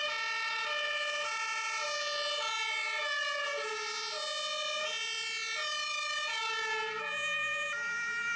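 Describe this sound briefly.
Two-tone sirens (Martinshorn) of several fire engines sounding at once and out of step, each alternating between two pitches. The low diesel rumble of a passing fire truck sits under them in the first part.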